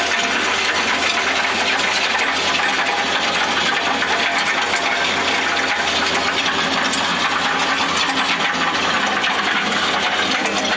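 Farm tractor's engine running steadily at a constant speed.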